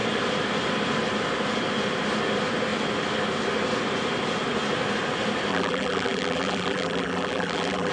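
South Bend 10L metal lathe running steadily, its spindle turning the broken compound-screw shaft while a center drill in the tailstock chuck cuts a center hole into the shaft end. A steady machine hum with a faint high tone over it.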